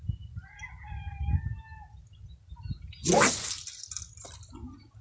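A rooster crows once, one held call starting about half a second in. About three seconds in comes a brief, loud swish as a fishing rod is cast.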